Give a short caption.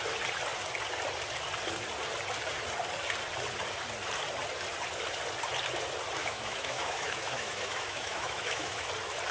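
Steady running water, like a babbling stream, with faint irregular drips and splashes.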